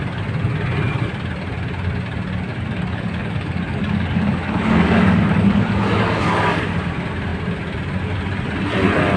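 Road traffic: a queue of cars and a truck idling and starting to pull away, engines revving up about four and a half seconds in and again near the end.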